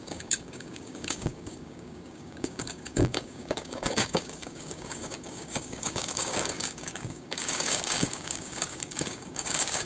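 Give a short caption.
A cardboard figure box being handled and opened, with a few sharp knocks and taps.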